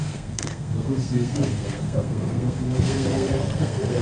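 LEGO Mindstorms NXT servo motor and plastic gears of a ball-sorting machine whirring steadily, with a sharp click about half a second in. People talk in the background.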